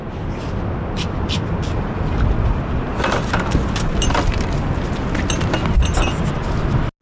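Glass tea cups clinking against each other and a tray as they are carried along, over a low rumble, with one heavier thump about five and a half seconds in. The sound cuts out abruptly near the end.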